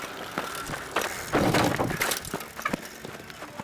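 Bicycle rattling and clattering as it is ridden over rough ground close to the microphone, with a run of knocks and clatter loudest around the middle.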